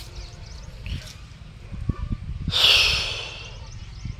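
A sharp, hissing breath or sniff close to the microphone about three seconds in, over a few faint low thumps.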